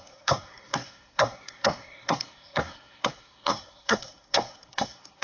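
Hatchet chopping a point onto a wooden stake: a steady series of sharp blows into the wood, about two a second.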